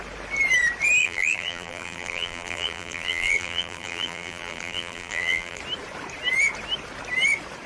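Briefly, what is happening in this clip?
Water trickling over rocks as a steady hiss.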